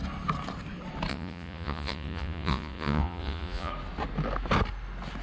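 A length of PVC pipe being worked over a motorcycle's front fork tube by hand: irregular hollow plastic knocks, clicks and scrapes, a dozen or so sharp ones, over a low steady rumble.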